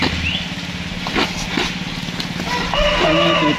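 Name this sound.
rooster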